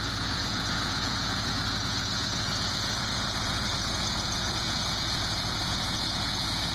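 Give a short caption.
Stearman biplane's radial engine idling steadily as the plane taxis on grass.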